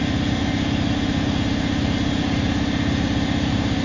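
Air compressor running, a steady low drone with a fast, even pulse.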